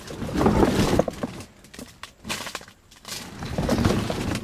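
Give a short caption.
Hollow Japanese knotweed stalks cracking and crunching, leaves rustling, as the stand is knocked down and trampled to clear a path.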